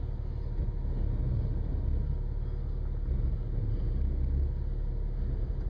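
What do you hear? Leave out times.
Low, steady engine rumble of an off-road 4x4 crawling up a rocky trail, carried through the hood that the camera is mounted on, swelling and easing as it goes.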